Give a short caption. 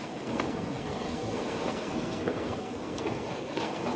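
Mountain bike riding down a dirt trail: tyres rolling over the ground with the bike rattling and clicking over bumps, the noise swelling and easing as the trail changes.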